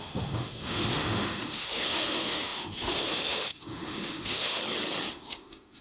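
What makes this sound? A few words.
pencil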